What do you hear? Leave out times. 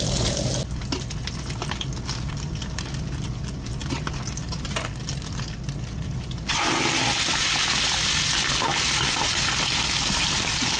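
Frying in an aluminium pan: small pieces of fat sizzle.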